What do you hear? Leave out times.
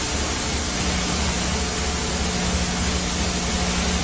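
Police helicopter's turbine and rotor noise: a loud, steady drone with a fast low beat underneath and a hum that fades in and out.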